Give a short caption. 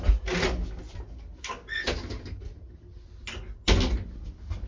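The manual doors of an old IFMA traction lift being closed by hand: a string of knocks and clatters.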